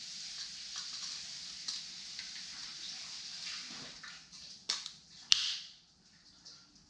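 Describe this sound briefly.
A few sharp clicks and taps from a small camera on a flexible tripod being handled, over a steady hiss.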